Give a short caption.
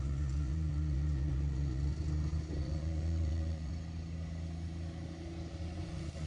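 Ride-on lawn mower's engine running steadily, heard from a distance.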